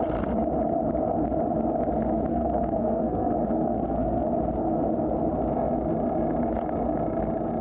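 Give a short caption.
Steady, muffled rumble of wind and road noise from a moving bicycle.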